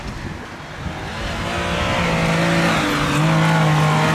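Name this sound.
rally car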